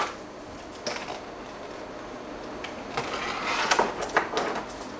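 Packaging rustling with scattered light clicks and knocks as a box is rummaged through by hand, with a cluster of handling knocks near the end.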